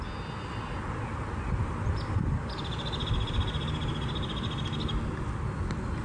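Outdoor pond-edge ambience with a steady hiss and low rumble, over which a small animal gives a high, rapid trill: briefly near the start, then for about two seconds from around two and a half seconds in.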